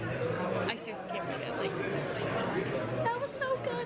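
Overlapping voices and chatter of people in a busy restaurant dining room, with one brief sharp click about a second in.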